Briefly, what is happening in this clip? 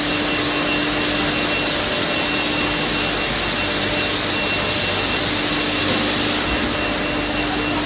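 Rubber profile extrusion and vulcanization line running: a steady mechanical drone with a constant low hum and a fainter high whine over a hiss.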